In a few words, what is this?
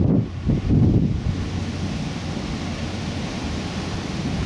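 wind noise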